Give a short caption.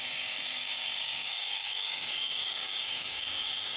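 Electric sheep shears running steadily with a constant motor whine as they cut through a ram lamb's fleece.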